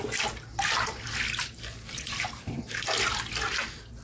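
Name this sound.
gold pan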